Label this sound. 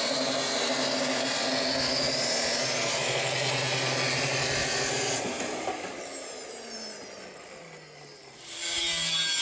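angle grinder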